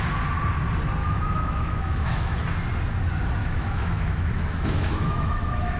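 Ice rink sounds during a hockey game: a steady low rumble with a few sharp clacks and a faint wavering whine.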